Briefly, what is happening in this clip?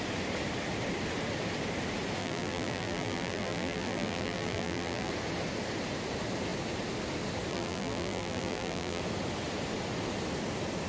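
Waterfall pouring over rock ledges: a loud, steady rush of water.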